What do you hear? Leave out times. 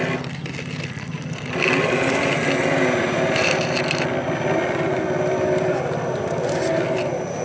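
RC4WD Trail Finder 2 scale crawler's electric motor and gearbox whining as it crawls over dirt, the whine rising and falling in pitch with the throttle and stopping briefly a few times.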